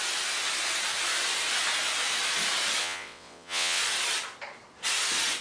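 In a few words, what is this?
aerosol spray can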